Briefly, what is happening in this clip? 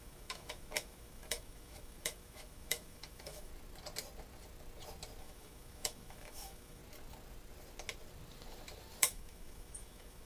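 Irregular light plastic clicks and taps as self-tightening propellers are turned by hand onto the motor shafts of a DJI Phantom 1 quadcopter and its plastic body is handled.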